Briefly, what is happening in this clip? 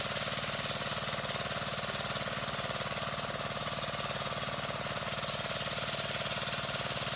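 A small engine running steadily at a constant speed, without a break, at the spot where rice grain is being winnowed.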